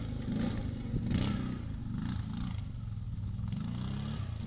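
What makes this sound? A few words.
ATV engine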